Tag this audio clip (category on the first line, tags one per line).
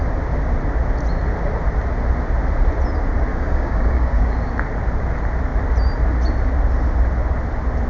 Soundscapes > Nature
soundscape
raspberry-pi
natural-soundscape
alice-holt-forest
nature
phenological-recording
field-recording
meadow